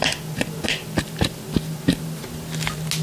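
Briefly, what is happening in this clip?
Pressed face powder in a compact being broken up with a pointed metal tool, giving dry crackling and scratching in quick, irregular clicks.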